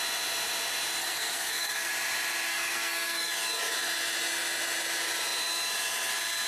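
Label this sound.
heat gun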